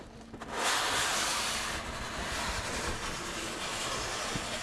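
Styrofoam packing blocks sliding out of a tight cardboard box: a long scraping hiss that starts about a second in, is loudest for about a second, then goes on softer and steady.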